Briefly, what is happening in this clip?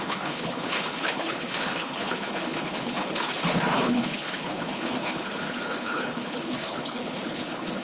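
Tap water running into a steel sink while boiled noodles are rinsed and rubbed by hand in a metal strainer.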